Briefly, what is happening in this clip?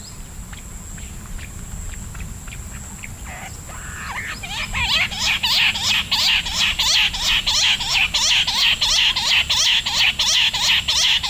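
Bush quail calling.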